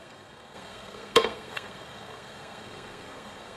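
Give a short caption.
A utensil clinking and scraping against an iron wok and a ceramic plate as braised tiger-skin eggs are lifted out of the sauce and plated.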